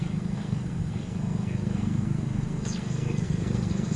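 A steady low hum with a few faint, short bird chirps, about two seconds in and again around three seconds.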